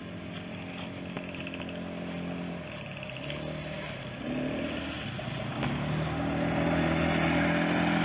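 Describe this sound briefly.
An ATV's small single-cylinder engine running.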